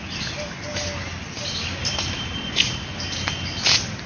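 Scuffs and crackles on dry leaves and grit underfoot, with a couple of sharper crackles near the end, over a faint outdoor background. A thin, high steady whistle runs for about two seconds in the middle.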